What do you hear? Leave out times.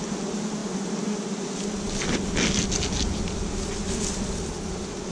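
Wild honeybees swarming over their exposed comb as it is cut away: a steady low hum of many wings from a disturbed colony.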